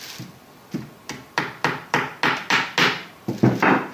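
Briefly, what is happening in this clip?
Claw hammer tapping push pins into a picture frame's edge to fasten a stretched fabric print.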